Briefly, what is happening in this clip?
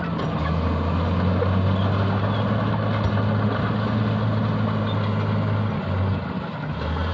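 Heavy diesel earthmoving machinery running.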